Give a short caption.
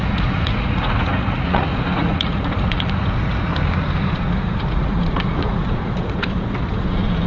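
Car interior noise while driving: a steady rumble of engine and road.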